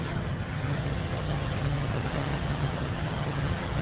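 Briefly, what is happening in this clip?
Steady roar of a large monsoon waterfall falling into a rock gorge, with gusts of wind buffeting the microphone in an uneven low rumble.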